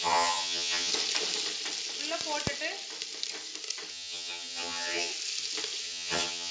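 Cubed ash gourd sizzling in hot coconut oil with shallots and curry leaves, stirred with a steel spoon that scrapes and clinks against the aluminium pot.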